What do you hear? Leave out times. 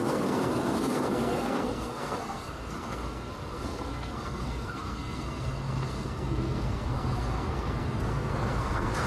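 Diesel-hauled passenger train passing at speed: the locomotive's engine drone.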